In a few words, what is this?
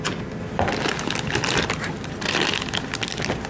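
plastic bag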